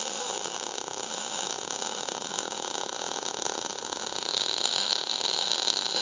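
MIG welder arc running one continuous bead along the seam of a clamped steel billet stack, a steady sizzling crackle with no break, from a machine set around 21 volts with .035 wire.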